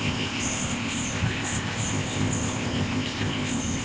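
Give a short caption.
Outdoor ambience: small birds chirping in short, high calls scattered throughout, over a steady insect drone and a low background rumble.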